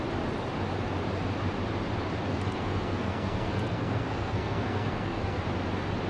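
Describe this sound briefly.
Steady roar of Niagara Falls' crashing water and the churning river below it, with a low steady hum underneath.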